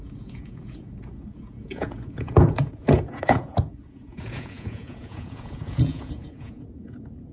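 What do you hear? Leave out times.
Close-miked eating and food-handling sounds: a sugar-coated twisted doughnut being torn, bitten and chewed.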